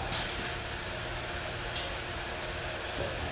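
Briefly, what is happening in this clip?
A steady machine hum, like a shop fan or heater running, with a few short light clicks and clinks of small metal Cleco fasteners and Cleco pliers being handled.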